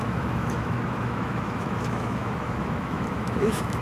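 Steady rush of fast-flowing water below a hydroelectric powerhouse, with a low, even hum underneath.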